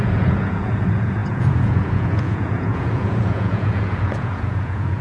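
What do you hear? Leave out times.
A motor vehicle going past.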